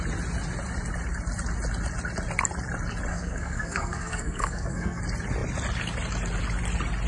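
Water trickling and pouring from one plastic cup into another plastic cup.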